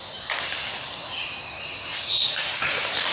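Paper slips rustling as they are handled and unfolded, a few short crinkles, with crickets chirring faintly and steadily behind.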